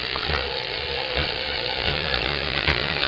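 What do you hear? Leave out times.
LEGO monorail train running on its elevated track: a steady whirring and rattling from its electric motor and the drive gear meshing with the toothed rack in the track beam, with a few sharp clicks.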